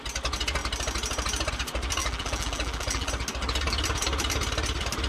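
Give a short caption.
1957 Case 310 Terratrac crawler loader's gasoline engine running just after starting, a steady low throb of firing pulses.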